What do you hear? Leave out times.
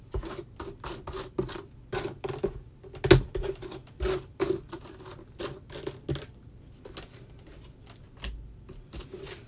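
Jigsaw puzzle pieces clicking and tapping as they are picked up, shuffled and pressed into place in a puzzle tray.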